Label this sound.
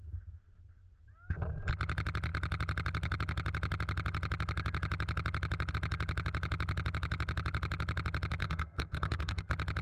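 paintball gun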